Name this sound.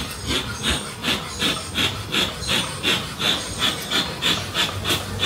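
bee smoker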